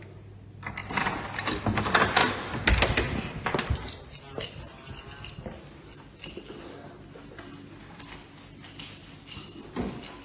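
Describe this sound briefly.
An apartment's front door being unlocked and opened.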